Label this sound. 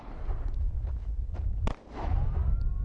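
pistol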